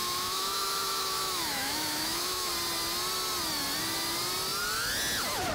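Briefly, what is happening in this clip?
Cinewhoop FPV quadcopter's motors and propellers whining, heard close up from the onboard camera.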